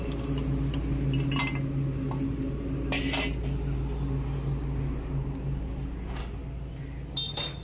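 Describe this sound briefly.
A steady, low engine hum from a vehicle running close by, with scattered sharp metallic clicks and knocks from work on the motorcycle engine.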